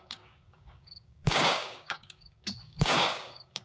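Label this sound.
pistol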